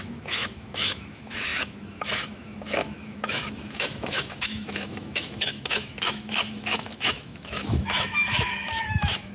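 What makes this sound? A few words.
bark stripping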